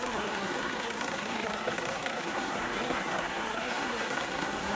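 Airbus EC155 twin-turbine helicopter hovering: a steady rush of main-rotor and engine noise.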